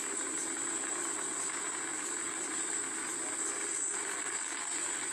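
Falcon 9 Block 5 first stage firing its nine Merlin engines during ascent, a steady unbroken rocket noise carried on the launch webcast audio, with a constant high hiss over it.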